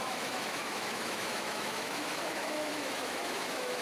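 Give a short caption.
Steady rush of Ruby Falls, an underground waterfall pouring into a cave pool.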